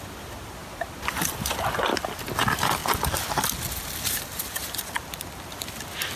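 Dry twigs crackling, snapping and rustling as a bundle of fine twigs is handled and pressed onto a small fire lay. Sharp clicks begin about a second in, come thickest through the middle, then grow sparser.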